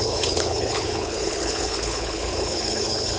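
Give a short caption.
Electric RC rock crawlers' motors and geared drivetrains whirring steadily as the trucks crawl over the trail, with a thin high whine and a few scattered clicks from the wheels on roots and rocks.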